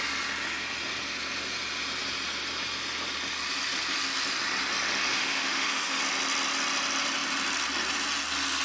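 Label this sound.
drill press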